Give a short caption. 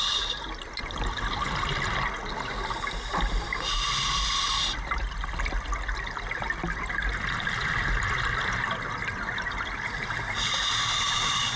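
Scuba diver breathing through an open-circuit regulator underwater.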